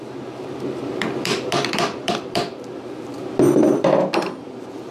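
Sharp taps on the Honda CX500 engine with a piece of wood and a block, knocking the engine forward to slide the drive spline off the final drive shaft: about seven quick taps in the first half, then a louder metallic clatter near four seconds in.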